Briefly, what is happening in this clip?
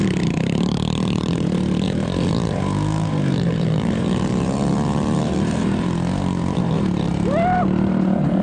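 Honda CG Titan 99's single-cylinder four-stroke engine running hard with its silencer removed, open header pipe only, its pitch rising and falling with the throttle while riding over dirt.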